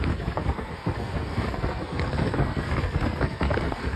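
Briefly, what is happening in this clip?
Passenger train running on the tracks: a steady heavy rumble with rattling, overlaid with strong wind buffeting on the microphone.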